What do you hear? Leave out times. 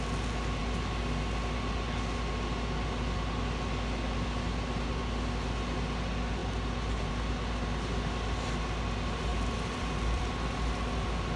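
Fire engine's engine and pump running steadily, a low rumble with a steady whine.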